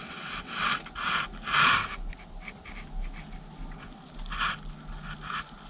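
A few short scrapes and scuffs against wood and debris, the loudest about one and a half seconds in, as a camera is pushed into a cramped gap under a beam.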